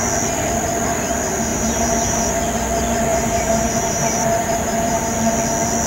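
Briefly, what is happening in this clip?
Crows cawing among other bird calls.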